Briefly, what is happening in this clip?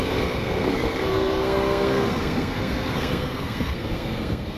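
Suzuki Raider 150 motorcycle engine heard from the rider's seat, accelerating through the gears.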